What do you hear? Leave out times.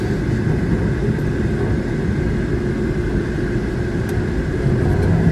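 Car interior noise while driving slowly: a steady low rumble of engine and tyres, with a steady higher hum over it.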